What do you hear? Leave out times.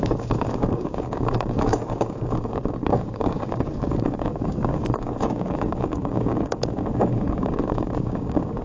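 Mountain bike descending a rough dirt trail: a steady rumble of tyres and wind on the mounted camera's microphone, with frequent small clicks and rattles from the bike and loose stones.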